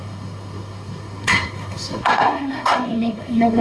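Three sharp clatters of a spatula and plastic parts knocking against a countertop blender jar as batter is scraped in. They come about one and a half seconds in, then twice more within the next second and a half, the middle one loudest.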